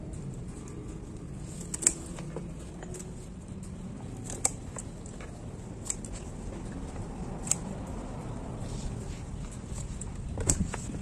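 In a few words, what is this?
scissors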